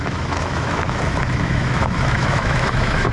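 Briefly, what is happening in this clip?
Vehicle towing a camping trailer on the move.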